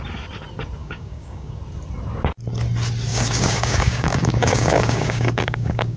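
Rustling and scattered clicks of a phone being handled, with a sharp click and a brief dropout about two and a half seconds in. After that a steady low hum runs under louder rustling.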